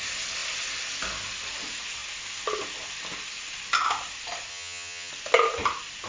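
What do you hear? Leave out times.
Ginger-garlic paste and cumin seeds sizzling in hot oil in a nonstick kadai, with a steady hiss that slowly dies down.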